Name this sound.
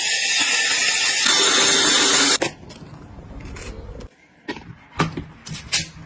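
electric chopper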